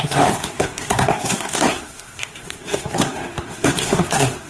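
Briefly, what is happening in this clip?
Scissors cutting through plastic packing tape on a cardboard box.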